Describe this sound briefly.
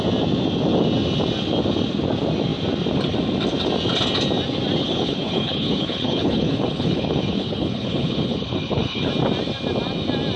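SANY SY210 crawler excavator's diesel engine running steadily under load as it loads sand into a truck, with a steady high whine over the engine noise.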